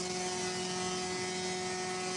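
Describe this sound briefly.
1974 Wayne wood chipper running at a steady speed, a loud even drone, with a few short sharp cracks as branches go through it and are chipped.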